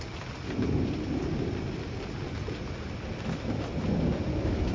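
Thunder rumbling in long rolls over falling rain, swelling about half a second in and growing loudest near the end.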